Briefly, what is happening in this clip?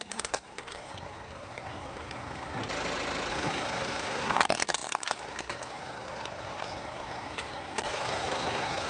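Car tyre rolling slowly over plastic toy vehicles and crushing them, with the car's engine running.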